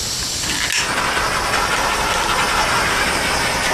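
Handheld heat tool switched on with a click about a second in, then running with a steady hiss as it heats wet acrylic paint to bring up cells.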